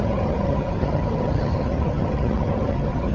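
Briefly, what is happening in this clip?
Sheffield Class 399 tram-train at the platform: a steady low rumble and hum from the vehicle.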